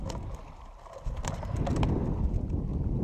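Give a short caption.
Wind buffeting the camera microphone.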